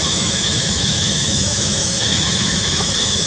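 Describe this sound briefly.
Steady high-pitched hiss of an insect chorus.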